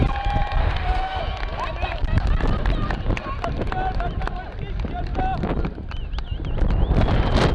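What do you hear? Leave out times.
People shouting and calling out.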